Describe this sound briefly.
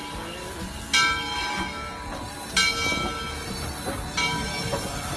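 Southern Railway 630, a 2-8-0 steam locomotive, passing at close range.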